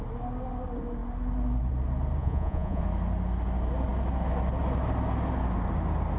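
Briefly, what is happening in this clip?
Supercharged 5.4-litre V8 of a 2001 Ford SVT F-150 Lightning pickup driving under way, heard from the truck bed with wind and road noise over the microphone.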